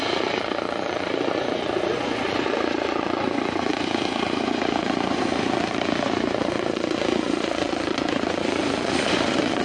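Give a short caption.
Airbus EC135 twin-turbine rescue helicopter with its shrouded Fenestron tail rotor, approaching and coming in to land: the steady rotor and turbine noise builds as it flies overhead.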